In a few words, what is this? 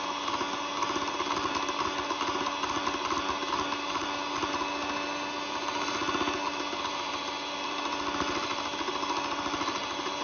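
electric mixer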